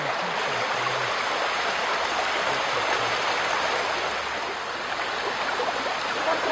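Small shallow stream running over stones: a steady, even rushing of water.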